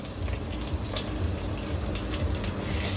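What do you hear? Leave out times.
Onions frying in hot oil in a pan.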